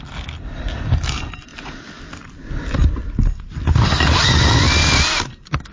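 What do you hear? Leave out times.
Power drill spinning a hole saw that seems very dull.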